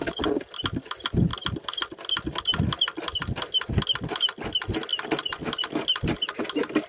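Hand-operated oil drain pump on a Nanni marine diesel being worked quickly, sucking the warmed old engine oil out of the sump through a hose into a container. It gives rapid clicks and knocks, with a short high squeak about three times a second.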